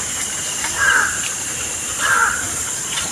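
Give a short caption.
Animal calls.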